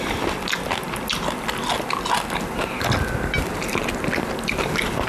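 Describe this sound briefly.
Close-up sound of a person eating butter chicken and rice with the fingers: chewing and mouth smacks, with many short sharp clicks scattered throughout.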